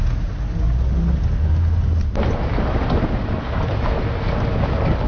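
Safari vehicle driving, its engine running with a steady low rumble and road noise; the sound changes abruptly a little over two seconds in.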